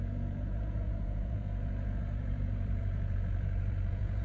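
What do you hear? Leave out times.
Doosan mini excavator's diesel engine running steadily as the machine digs and swings.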